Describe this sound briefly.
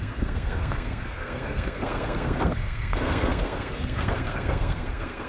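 Mountain bike ridden fast down a dirt trail: wind buffeting the camera microphone, with tyre noise and frequent knocks and rattles from the bike over bumps.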